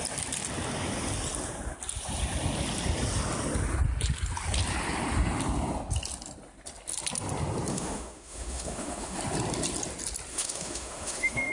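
Small waves washing and sloshing onto a pebble beach, broken by a few abrupt dips. Near the end comes a single high whistled note that holds and then slides down in pitch.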